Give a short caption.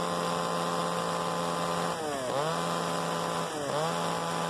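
Zenoah G300 top-handle chainsaw's small two-stroke engine blipped to full revs again and again in quick succession.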